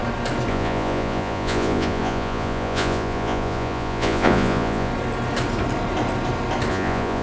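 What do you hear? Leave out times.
Kent KGS-84AHD hydraulic surface grinder running in automatic surface-grinding mode: a steady machine hum as the hydraulic table traverses back and forth. Repeated clicks and knocks come as the table reverses and cross-feeds.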